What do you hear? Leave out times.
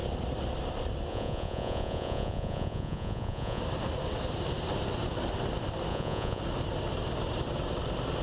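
Go-kart engine running at speed, heard from on board the kart over heavy wind and road noise.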